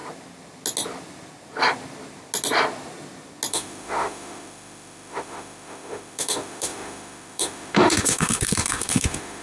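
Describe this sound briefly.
Typing on a computer keyboard.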